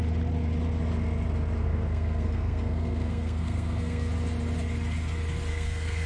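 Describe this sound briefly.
Diesel engines of a tractor and a tracked sugarcane harvester running steadily under load, heard from inside the tractor cab while the harvester cuts cane and loads the wagon.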